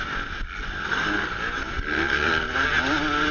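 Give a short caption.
Yamaha YZ125 two-stroke motocross engine running hard, its pitch rising and falling with the throttle.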